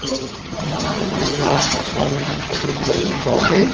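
Several men's voices speaking Russian at once in a crowded hallway, with scattered clicks and shuffling. A short rising vocal sound comes just before the end.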